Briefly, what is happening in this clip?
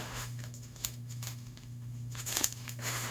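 Eating close to the microphone: irregular bursts of chewing and crinkling noise over a steady low hum.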